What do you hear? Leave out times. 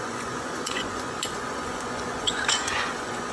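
Chopped garlic sizzling in hot oil in a nonstick wok, with scattered clicks and taps of a metal spoon and a wooden spatula against the pan.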